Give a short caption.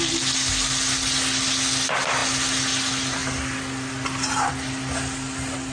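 Pork broth poured into a hot wok of pork and shrimp paste, the wok sizzling.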